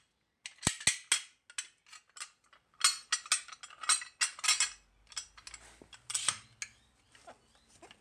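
Rummaging and handling of hard objects: a quick run of clinks, knocks and rattles that starts and stops irregularly.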